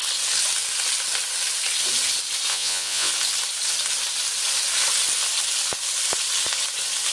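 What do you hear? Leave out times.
Stuffed green bell pepper pieces filled with minced fish paste sizzling steadily in hot oil in a wok, with scattered crackles as they are turned with tongs to brown evenly.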